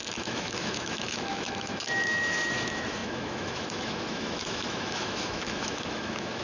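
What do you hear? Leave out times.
Plastic ice-cream wrapper crinkling as it is handled and torn open.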